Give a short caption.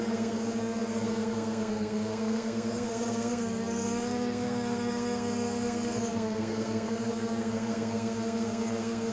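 DJI Mavic Pro quadcopter's propellers whining loudly and steadily close to the microphone, the pitch wavering now and then as the drone manoeuvres and descends.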